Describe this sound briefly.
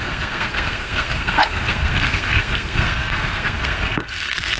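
Wind buffeting the microphone and water rushing along the hulls of a trimaran sailing at speed, a steady rushing noise with a few sharp clicks.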